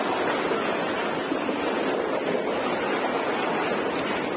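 Steady rushing noise of a vehicle driving through a construction tunnel, engine and tyre noise with no breaks.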